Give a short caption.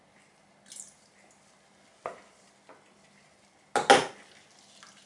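Liquid cold-process soap batter stirred with a wire hand whisk in a plastic bucket.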